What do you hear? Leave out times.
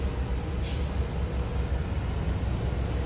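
City street traffic: a steady low rumble of engines.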